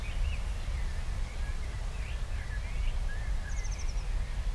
Berlin, Buch, Mittelbruch / Torfstich - wetland, nature reserve
20:00 Berlin, Buch, Mittelbruch / Torfstich 1
Deutschland, 18 June 2020, 20:00